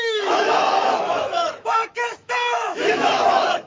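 A large group of men shouting in unison in answer to one man's long call, a military slogan call-and-response: a drawn-out chorus, a short call from the single lead voice a little after halfway, then a second chorus that cuts off abruptly just before the end.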